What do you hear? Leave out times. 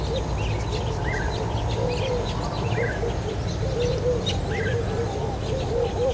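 Wild birds calling.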